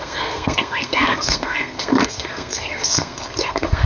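A person whispering, broken by a few sharp clicks, the loudest one a little past halfway.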